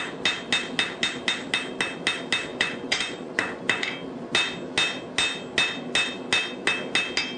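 Blacksmith's hand hammer striking a thin red-hot steel bar on an anvil, drawing out the end into a buckle pin. Quick, even blows, about four a second, each with a bright metallic ring, with a brief pause about four seconds in.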